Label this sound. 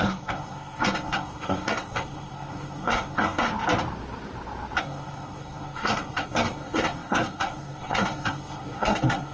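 guinea pig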